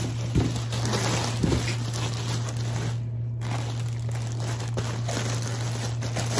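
Clear plastic bag wrapping a leather tote crinkling and rustling as it is handled and pulled from the box, with a louder crackle near the end. A steady low hum runs underneath.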